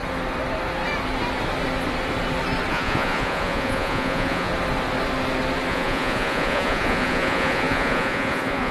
新興區新江里, Kaoshiung City - Red Line (KMRT)
from Kaohsiung Main Station to Formosa Boulevard station